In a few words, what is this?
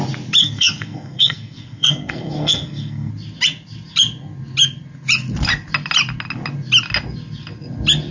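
bird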